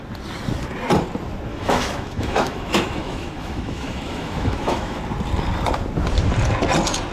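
Footsteps and scattered knocks of people climbing the steep walkway of a wooden roller coaster's lift hill, stepping up its wooden rungs like a ladder, over a steady low noise.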